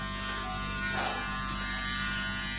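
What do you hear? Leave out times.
Electric beard trimmer running on its own with a steady buzz, held away from the face and not cutting hair.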